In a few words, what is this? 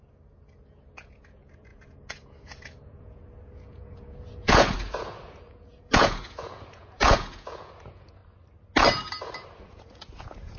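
pistol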